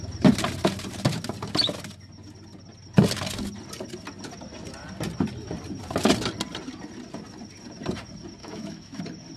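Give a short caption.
A male greater green leafbird (cucak ijo) moving about its wire cage: several sharp knocks and rustling flurries as it hops and flutters, with other caged birds calling in the background.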